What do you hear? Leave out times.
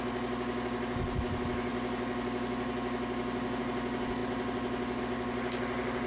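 A steady mechanical hum with several even tones from a machine running in the shop.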